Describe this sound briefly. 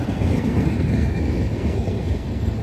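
Indian Railways passenger coaches rolling past, a steady loud rumble and clatter of wheels on the rails.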